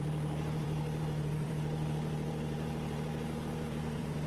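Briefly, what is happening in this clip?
Rear-mounted diesel engine of a LiAZ 6213.20 articulated city bus heard from inside the passenger cabin, running at a steady pitch with an even low drone.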